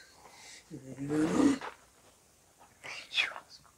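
A person's voice making two brief wordless sounds: a short pitched cry about a second in, then a quick breathy exclamation near the end.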